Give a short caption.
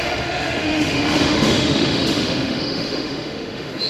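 A basketball bouncing repeatedly on an indoor gym floor during play, with voices calling out and echoing around the large hall.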